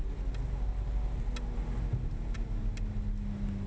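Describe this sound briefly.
Car engine heard from inside the cabin while drifting on a wet track, revving up and down continuously as the throttle is worked, with several sharp dips in pitch that quickly climb back. A steady low rumble of road noise runs underneath.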